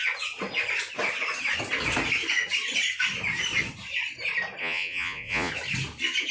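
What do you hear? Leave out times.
A flock of broiler chickens clucking and peeping continuously. Scattered knocks, rustles and some wing flapping come from birds being caught out of the pen and handled into a plastic crate.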